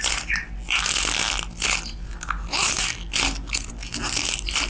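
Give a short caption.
A clay ball crushed and broken apart by hand, the clay crackling and crunching.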